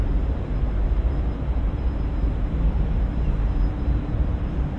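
Steady rumble of road traffic on a busy multi-lane elevated highway, with a low hum that grows a little stronger about three seconds in.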